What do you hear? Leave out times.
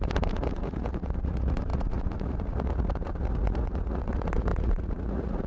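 Road and wind noise of a car driving at highway speed, picked up by a dashcam inside the car: a loud, steady low rumble with many small crackles through it.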